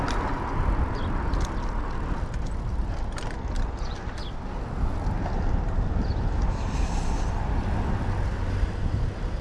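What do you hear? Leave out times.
Wind rumbling on a bicycle-mounted GoPro's foam-covered microphone while riding, with road noise and passing traffic.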